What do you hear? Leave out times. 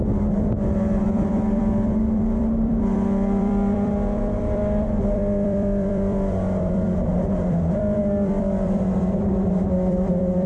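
BMW M10 four-cylinder race engine under hard throttle at high revs, the pitch climbing slowly.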